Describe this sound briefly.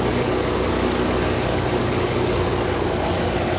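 Tractor-driven wheat thresher running steadily, powered by the tractor's diesel engine at a constant speed, with its drum and fan blowing out chopped straw.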